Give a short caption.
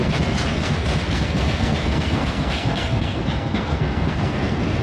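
Freight wagons of a long freight train (hoppers, gondolas and boxcars) rolling past close by, wheels clicking rapidly over the rail joints over a steady rumble.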